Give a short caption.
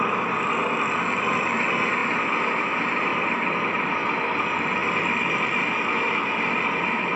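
Loud, steady wall of distorted noise from a chain of guitar effects pedals played through a guitar amplifier, holding without a break.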